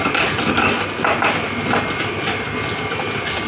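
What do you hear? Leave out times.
Slate pencil pieces crunching and crackling as a metal rolling pin is rolled back and forth over them on a stone slab, crushing them toward powder.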